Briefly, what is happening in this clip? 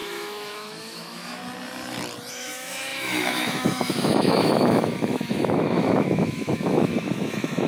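Align T-Rex 700N nitro RC helicopter flying aerobatics: its two-stroke glow engine and rotors whine, the pitch rising and falling as the throttle and load change. Loud rushing swells come and go several times.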